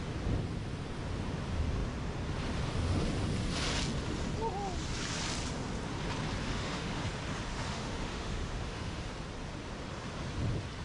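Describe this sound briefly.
Sea surf washing and splashing against rocks in a narrow inlet, with wind buffeting the microphone. The wash is steady.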